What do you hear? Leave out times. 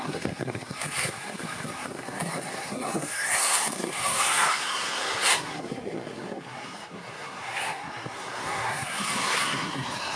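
Brushless motor of a Carson Virus 6S 1:8 RC buggy whining up and down in pitch again and again as the car accelerates and slows, over the rushing of its tyres on paving stones.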